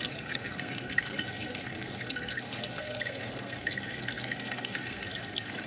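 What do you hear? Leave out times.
Aquarium water bubbling and trickling steadily from the air bubbler and filter, with a constant fizz of tiny bubble pops.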